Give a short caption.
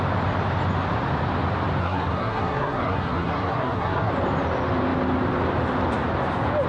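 Steady outdoor background noise.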